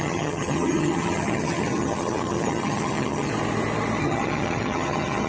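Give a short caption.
Swaraj 742 FE tractor's three-cylinder diesel engine running steadily, a low even hum, as the tractor pulls a trailer.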